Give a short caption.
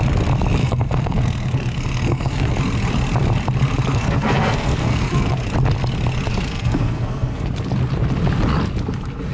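Wind buffeting the microphone with a steady low rumble as a mountain bike rolls along a dirt trail, the tyres crunching and the bike rattling in quick knocks over rough ground.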